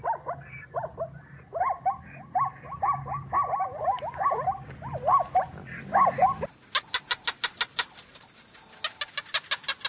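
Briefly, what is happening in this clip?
Plains zebras calling: a run of short, repeated barking yelps, each falling in pitch, over a low rumble.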